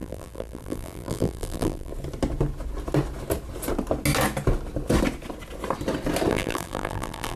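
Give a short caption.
Cardboard toy box with a clear plastic window being pulled open and handled: irregular crackles, clicks and taps of card and plastic.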